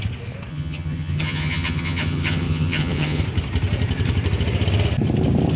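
Yamaha motorcycle engine running, getting louder about one and a half seconds in.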